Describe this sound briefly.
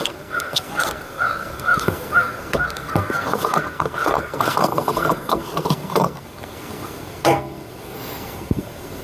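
The plastic fuel cap of a Bobcat E55 mini excavator being unscrewed.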